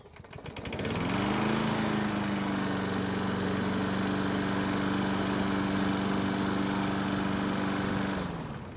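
Walk-behind lawn mower's small engine restarted while hot: it catches about half a second in, rises to a steady run at a lowered governed speed, then winds down in pitch and stops near the end as the blade-brake handle is released.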